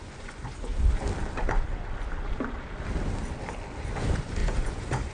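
Grated ash gourd and sugar mixture bubbling and sizzling in a nonstick pan as it cooks down into halwa, with irregular scrapes and taps of a wooden spatula stirring it, over a low rumble.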